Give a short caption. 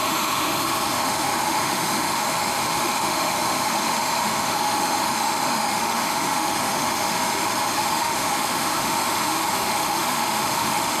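Handheld gas torch burning with a steady hissing rush, its flame held on a seized driveshaft joint to heat it loose.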